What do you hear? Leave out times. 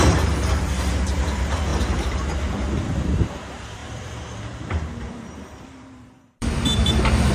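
Diesel engine of a Caterpillar excavator running steadily with a low hum, mixed with road traffic.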